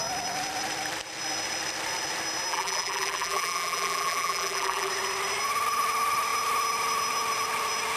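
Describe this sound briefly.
Electric motor and drivetrain of a 1/6-scale RC monster truck whining under throttle while its tyres churn through water.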